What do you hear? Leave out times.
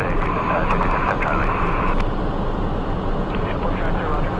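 Cessna Citation 501 cockpit on approach: the steady low drone of the jet's engines and airflow, with voices talking over it through most of the stretch.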